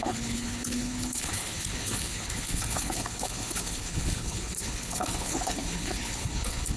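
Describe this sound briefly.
Scattered light knocks and clinks as cubed potatoes are dropped by hand into an aluminium pressure cooker holding chickpeas and peas.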